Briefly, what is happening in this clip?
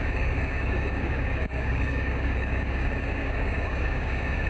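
Tamar-class lifeboat's twin diesel engines running steadily underway, with wash and wind rushing over the open stern deck.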